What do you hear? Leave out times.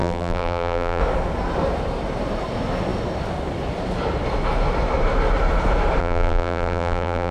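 Steady low rumble with a sustained hum, typical of a large vehicle such as a passing train.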